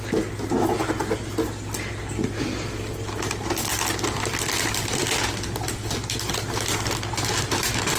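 Shiny gift-wrapping paper on a present crinkling and rustling in irregular bursts of small crackles as a baby pats and handles it. The crackling is busiest about three and a half to five and a half seconds in.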